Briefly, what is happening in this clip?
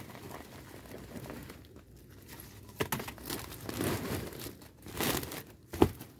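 Woven plastic sack crinkling and rustling in irregular bursts as langsat fruit is tipped into it and the sack is handled.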